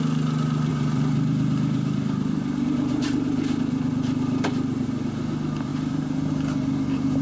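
Daewoo Matiz 0.8-litre three-cylinder petrol engine held at about 5000 rpm, a steady high-revving drone; its pitch steps up slightly about two and a half seconds in.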